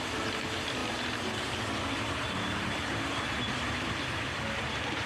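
Miniature live-steam locomotive running along its track: a steady noise with no clear beat.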